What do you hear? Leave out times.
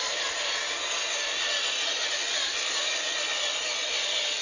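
Electric motor and gearbox of a 1/12-scale RC Kubelwagen crawler running with a steady grinding rasp as the model climbs over loose rock.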